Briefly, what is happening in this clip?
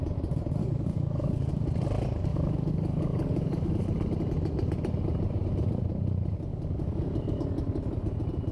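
Dirt bike engines running at low speed on a rough trail, the revs rising and falling.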